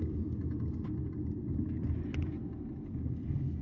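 Steady low rumble of a car driving, heard from inside the cabin, with a faint click about two and a half seconds in.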